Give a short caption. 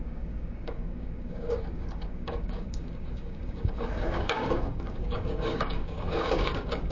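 Hands handling wiring and fitting a small plastic-domed sensor module onto its aluminium bracket: cables rustling and rubbing.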